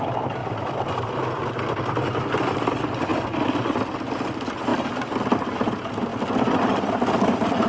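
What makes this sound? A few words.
horse cart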